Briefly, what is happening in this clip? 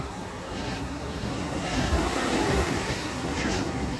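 Gulf of Mexico surf.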